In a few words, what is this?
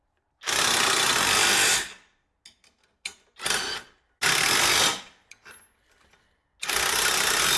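impact wrench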